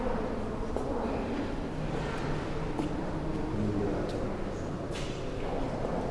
Sé e São Pedro, Evora, Portugal - Sé de Évora
Inside Sé de Évora (church), footsteps, people talking, resonant space, stereo, AKG MS setup. Canford preamp, microtrack 2496, June 2006
16 April 2007, ~16:00